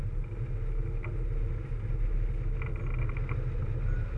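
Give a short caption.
Airflow rushing over a wing-mounted camera's microphone in hang glider flight: a steady low wind rumble with gusty buffeting.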